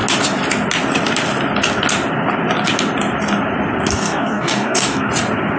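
Clear plastic accessory packet crinkling and clicking as it is handled and torn open: irregular sharp clicks and short rustles, the loudest just after the start and another about five seconds in.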